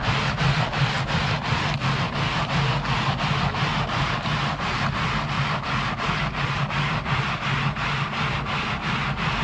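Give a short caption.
Steady rasping, scraping noise in a fast, even rhythm.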